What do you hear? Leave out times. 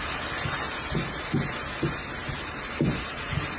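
Wooden spatula knocking and scraping against a stainless steel frying pan while stirring sliced mushrooms and chopped greens, with about ten irregular taps.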